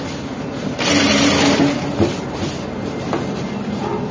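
Industrial sewing machine stitching elastic onto skirt fabric in one short run of under a second, about a second in. Before and after the run there are only a few faint clicks.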